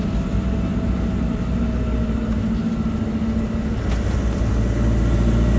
INT. TOURIST BUS
The interior of a tourist bus driving down a highway. There a few bumps in the road.